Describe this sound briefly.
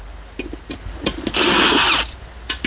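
Cordless Milwaukee M12 Fuel driver run in three short bursts, each a whine that rises and falls, turning the bolts of a steel plate fixed to a ZF gearbox case. Light clicks and knocks of handling come between the bursts.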